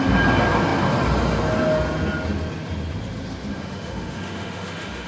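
SNCF regional TER train moving along a station platform, a steady rushing rumble with faint tones on top that is loudest about a second in and fades away gradually.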